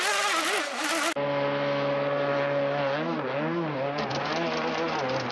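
Radio-controlled racing hydroplane running fast on open water. Its motor note rises and falls in pitch with throttle and turns, over a hiss of spray. An abrupt cut about one and a half seconds in switches to a slightly duller recording of the same run.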